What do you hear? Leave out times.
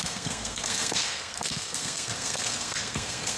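Irregular crackling with many sharp cracks and snaps: the oak's roots and wood fibres giving way as the winched tree tips over.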